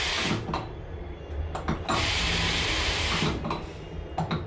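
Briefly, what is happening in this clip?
Shower water running through a Gessi diverter valve, a steady spray hiss that cuts out and comes back several times as the diverter knobs are turned, each change marked by a sharp click.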